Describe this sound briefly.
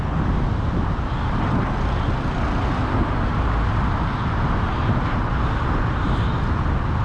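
Steady road and traffic noise from a car driving through city streets, tyre and engine noise with other vehicles around.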